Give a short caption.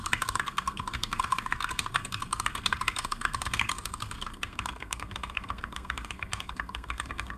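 Rapid typing on a GMMK Full Size mechanical keyboard with Gateron Red linear switches and HyperX keycaps.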